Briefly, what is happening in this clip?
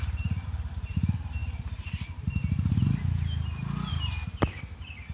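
Bajaj single-cylinder motorcycle engine running in low gear as the bike pulls away.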